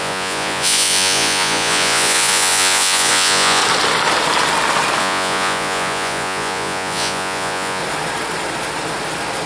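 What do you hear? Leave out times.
Steady rumble of a freight train with diesel locomotives at a grade crossing.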